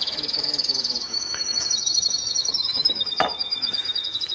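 Steady high-pitched chirping from outdoor wildlife, several rapid pulsing trills overlapping. One sharp click sounds about three and a half seconds in as a hand takes hold of the glass pan lid.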